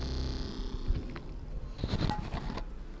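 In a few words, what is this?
electric motor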